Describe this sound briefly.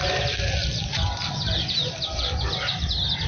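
Yard sounds: a rapid high chirping runs on steadily, over a low rumble of wind on the microphone, with occasional farm-animal calls.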